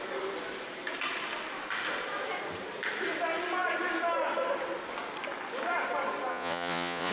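Ice arena ambience during a stoppage in play: distant voices of players and spectators echoing around the hall.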